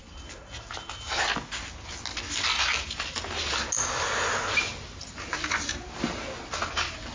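Paper and books being handled: scattered rustles and small knocks, with a sharp click about three and a half seconds in and a longer soft rustle after it.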